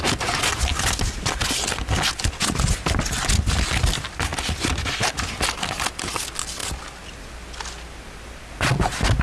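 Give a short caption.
Handsaw cutting through wood in quick, even back-and-forth strokes.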